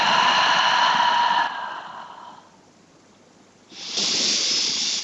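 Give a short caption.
A woman breathing audibly and deeply during a slow stretch.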